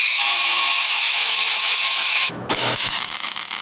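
Angle grinder grinding steel tubing: a steady, hissing high whine. About two seconds in it gives way to the irregular crackle of a wire-feed welding arc on steel, which fades near the end.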